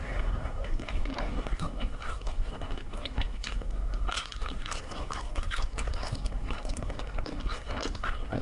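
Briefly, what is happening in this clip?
Eating sauce-braised snails: steady chewing, biting and crunching, with many sharp clicks and crackles as the meat is pulled from the shells by hand.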